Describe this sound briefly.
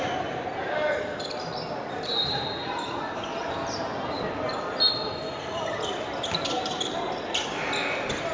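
Basketball game sounds in a large gym: a ball bouncing on the hardwood floor, mixed with players and spectators shouting and talking. The sound echoes through the hall.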